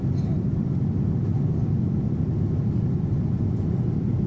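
Steady, low cabin noise of a Boeing 787-10 airliner in flight, heard from a passenger seat inside the cabin.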